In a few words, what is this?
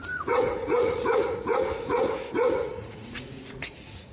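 dog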